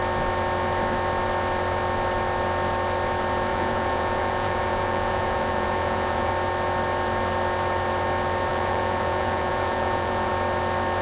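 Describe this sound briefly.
Steady electrical hum: a constant low drone with several steady higher tones over a faint hiss, unchanging throughout.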